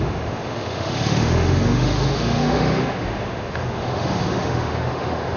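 Vehicle engine running while driving, heard from inside the cab as a steady low drone that swells a little for a couple of seconds partway through.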